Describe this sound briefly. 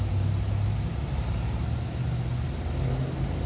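Heavy rotator tow truck's diesel engine running at raised revs to power its winch as the cable drags an overturned semi trailer; the engine note shifts up and down with the load.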